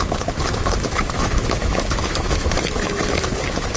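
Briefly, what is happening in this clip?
Hooves of many Icelandic horses moving fast on a gravel track, making a dense, rapid, steady clatter.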